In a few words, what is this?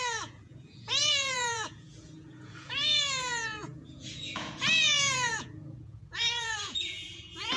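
cat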